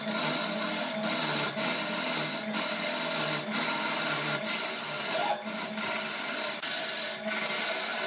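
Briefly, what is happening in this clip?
Wood lathe running while a hand-held turning tool cuts into the spinning wooden blank: a steady scraping hiss of the cut over the lathe's steady hum, broken by many brief gaps.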